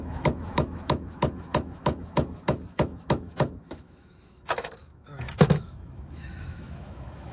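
Mallet hammering a punch held in a bolt hole of a steel strut brace, about three quick knocks a second for nearly four seconds, marking the spot on the car's body where the hole will be drilled. After a short pause come a few louder single knocks.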